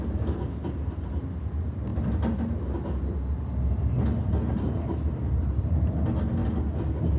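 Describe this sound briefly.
Alstom Citadis X05 light rail tram running on its rails, heard from inside the passenger cabin: a steady low rumble with occasional clicks and knocks.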